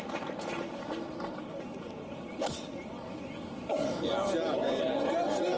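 A single sharp click of a six-iron striking a golf ball off the tee, about two and a half seconds in. About a second later the gallery's voices rise in a busy murmur.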